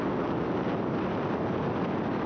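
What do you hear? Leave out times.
Steady rushing wind and road noise from riding a scooter at a constant cruising speed, with no engine tone.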